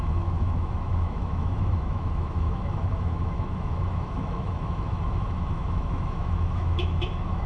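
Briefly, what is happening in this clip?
Steady low rumble of a vehicle driving slowly through city traffic.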